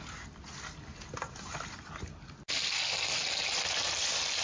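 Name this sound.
frying fish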